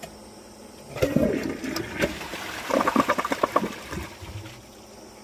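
Kohler Embrook toilet flushing: a faint click, then about a second in water rushes into the bowl and drains with irregular gurgling, loudest midway, dying away about four and a half seconds in.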